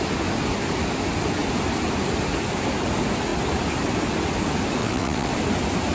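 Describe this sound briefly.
Whitewater rapids of the Menominee River rushing over rock ledges, a steady loud wash of water noise.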